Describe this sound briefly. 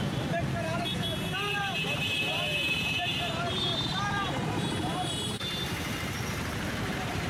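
Street traffic with vehicle horns sounding several times, under a mix of people's voices.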